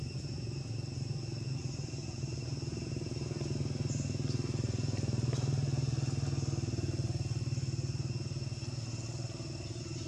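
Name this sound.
engine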